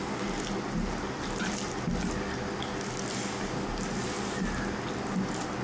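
Fingers squishing and mixing rice with curry on a plate: several soft, wet squelches, the loudest about two seconds in, over a steady low hum.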